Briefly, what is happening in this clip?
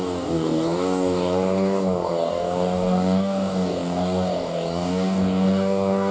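Gasoline engine and propeller of an aerobatic radio-control model airplane in flight, its pitch rising and falling again and again as the throttle is worked through stunts.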